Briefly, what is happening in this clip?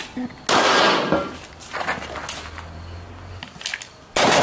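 Gunfire from a Norinco Type 56 AK-pattern rifle in 7.62×39 mm: scattered single shots, each trailing off in echo.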